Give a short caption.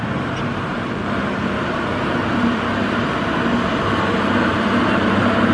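Diesel engine of a state-transport bus running with a steady low drone, growing steadily louder as the bus draws near on the hairpin bend.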